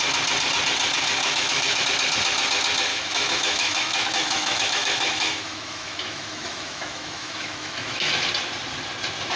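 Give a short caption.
Diesel engines of hydraulic excavators working a rock face, running hard with a fast, even pulsing.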